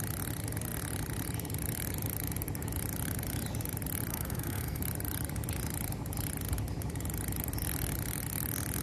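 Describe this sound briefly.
Steady low drone of an idling engine.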